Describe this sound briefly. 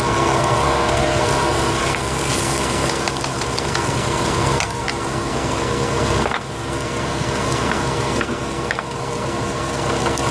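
Kitchen exhaust fan running loud, a steady rushing drone with a hum, over egg sizzling in a square tamagoyaki pan. A few sharp knocks of chopsticks against the pan.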